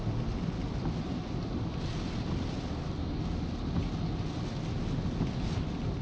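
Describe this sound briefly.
Hurricane rain and wind beating on a moving car, with tyre noise on the flooded road, heard inside the cabin as a loud, steady low rumble.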